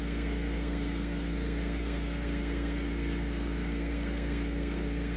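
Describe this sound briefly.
Pressure washer running steadily: the machine's constant hum under the hiss of its water jet blasting concrete.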